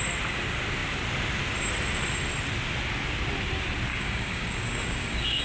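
Steady city road traffic noise: a continuous low rumble and hiss of passing cars.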